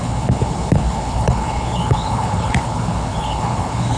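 Five light, sharp taps at irregular spacing, the loudest about a second in: a makeup applicator patting against the camera as powder is pressed onto the viewer's face.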